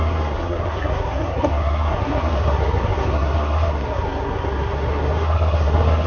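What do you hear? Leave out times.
KTM 890 Adventure R's parallel-twin engine running at low speed on a muddy dirt track.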